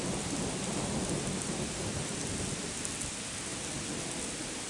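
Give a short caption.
Thunder following a nearby lightning flash over steady rain.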